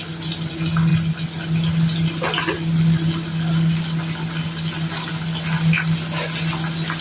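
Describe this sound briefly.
Onions and chopped tomatoes sizzling in oil in a wok over a gas flame, with scattered pops.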